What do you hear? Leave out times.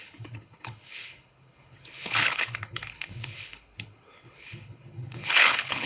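Plastic bags holding dried Ayurvedic herbs crinkling and rustling as they are handled in the compartments of a wooden medicine box. A few soft rustles come first.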